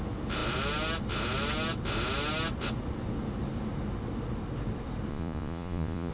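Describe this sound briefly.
Boeing 737-800 autopilot disconnect warning wailing in three sweeping cycles over the steady rush of airflow and engine noise in the flight deck. The wail signals that the autopilot has been switched off for manual flying on the approach.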